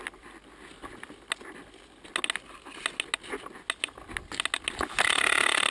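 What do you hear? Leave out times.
Handling noise of a camera being picked up: scattered knocks and scrapes on its body.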